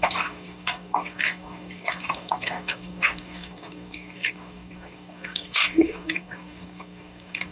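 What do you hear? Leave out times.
Mouth noises of eating: wet chewing and lip smacks, with fork clicks against the takeout tray.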